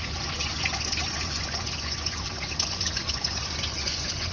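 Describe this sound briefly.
A garden pond fountain: a stream of water from a spout pouring and splashing steadily into the pond.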